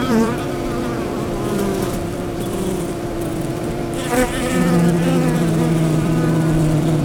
퇴골계곡 꿀벌집들 Taegol valley apiary undisturbed bees
퇴골계곡 꿀벌집들_Taegol valley apiary_undisturbed bees_
강원도, 대한민국